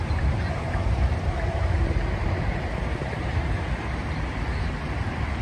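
Steady splashing hiss of a pond fountain's spray falling back onto the water, with a constant low rumble underneath.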